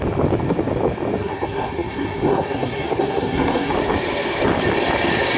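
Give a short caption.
A double-deck intercity train pushed by a VR Sr2 electric locomotive passing close by, its wheels clattering over the rail joints with a high squealing whine from the carriages.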